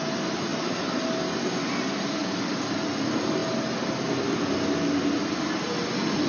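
Steady, even hiss with a crowd murmuring beneath it, alongside a replica steam locomotive at a busy train platform.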